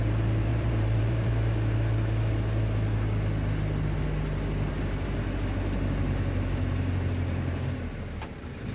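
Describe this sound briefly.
Vehicle engine running steadily, heard from inside the cabin while driving.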